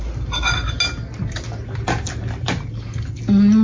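Scattered clicks and small clatters of seafood-boil food and utensils being handled while eating, then a short hummed "mm" falling in pitch near the end.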